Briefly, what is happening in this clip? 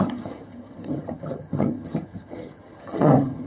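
Threading die in a tailstock die holder turned by hand, cutting a thread on a stainless steel stud.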